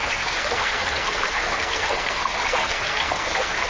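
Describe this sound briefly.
Steady running water, a continuous trickling stream.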